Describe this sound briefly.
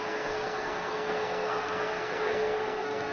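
Vacuum cleaner running steadily over carpet, a constant motor hum with a steady whine, pre-vacuuming soiled carpet.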